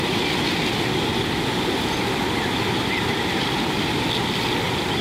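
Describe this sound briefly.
Steady wind-like outdoor noise with a few brief, faint bird chirps scattered through it.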